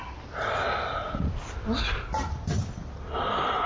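A person breathing hard, close to the microphone, winded from handling a heavy mattress: two long exhales, about half a second in and again near the end, with a few light knocks between them.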